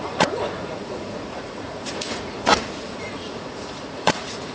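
Cleaver chopping crispy roast pork: three sharp strikes, one shortly after the start, one near the middle and one near the end.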